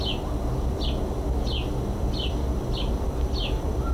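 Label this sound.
bird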